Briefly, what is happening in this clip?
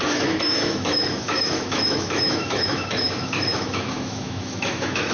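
Backpack sprayer wand spraying liquid onto a concrete floor.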